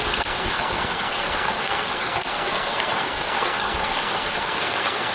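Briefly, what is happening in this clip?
Small stream running and trickling over rocks, a steady rushing of water.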